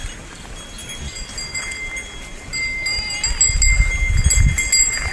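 Flock of sheep and goats in scrub, with a faint wavering bleat a little past halfway over steady high-pitched background tones. Low rumbling noise comes in during the second half.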